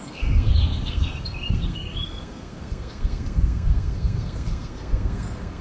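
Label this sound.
ambient noise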